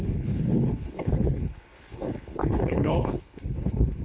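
Wind buffeting a phone's microphone outdoors, dropping away briefly twice, with a short snatch of a man's voice about three seconds in.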